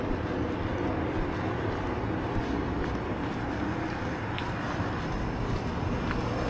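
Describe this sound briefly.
A car passing on the road.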